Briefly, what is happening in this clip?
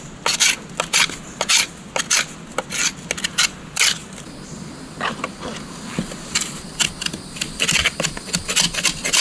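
Fixed-blade knife shaving a peeled wooden stick into a rotisserie spit.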